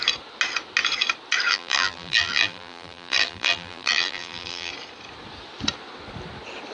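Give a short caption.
Metal spoon scraping and clinking against a ceramic plate.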